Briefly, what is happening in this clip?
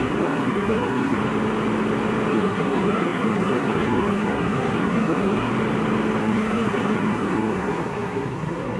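Volvo FM 370 refuse truck's diesel engine running.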